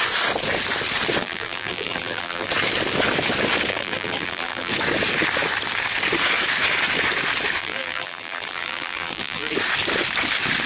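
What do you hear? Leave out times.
Bicycle rolling over a loose gravel track: tyres crunching and crackling on stones and the frame rattling, picked up by a camera on the handlebar.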